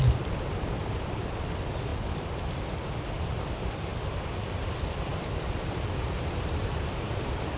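Steady outdoor rushing noise, with faint, short, high-pitched chirps of small birds about seven times across it.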